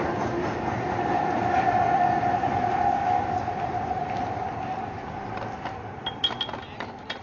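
Kolkata Metro train running, a steady rumble with a held electric whine that slowly fades away. A few sharp clinks come near the end.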